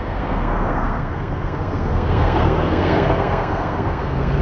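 Road traffic passing close by: motorcycle and car engines with tyre noise, swelling and fading, loudest about two and a half seconds in.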